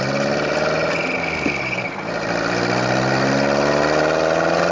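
Subaru Sambar TT kei truck's 660 cc four-cylinder engine, heard from inside the cab through a home-made split-manifold dual exhaust with Cabton-style mufflers. The note holds steady, dips briefly about two seconds in, then climbs in pitch and gets louder as the truck accelerates away.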